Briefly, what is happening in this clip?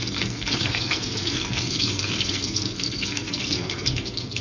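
Rings of dough deep-frying in a pan of hot oil: a steady sizzle, with a few light knocks of the utensil against the pan as the cooked rings are lifted out.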